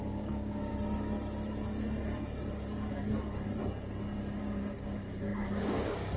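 Can-Am Outlander 850 ATV's V-twin engine running steadily while riding. A brief rush of noise comes about five and a half seconds in, and the engine grows louder near the end.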